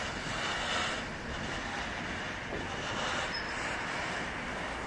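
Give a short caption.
A freight train of tank wagons hauled by a diesel locomotive rolling slowly past, a steady rumble of wheels on rail.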